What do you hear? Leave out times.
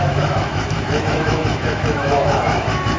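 Cummins turbo-diesel Dodge Ram pickup making a truck-pull run against a weight-transfer sled.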